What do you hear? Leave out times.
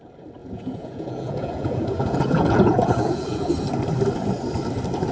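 Underwater ambient noise picked up by a diving camera: a low, rough wash of water noise.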